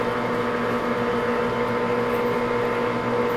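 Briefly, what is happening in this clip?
Grizzly G4003 gearhead lathe running, a constant steady hum, between passes while cutting a thread.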